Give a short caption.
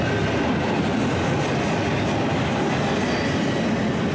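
Double-stack intermodal container well cars of a freight train rolling past at close range: a steady rumble and rattle of steel wheels on rail, with a faint high squeal coming and going.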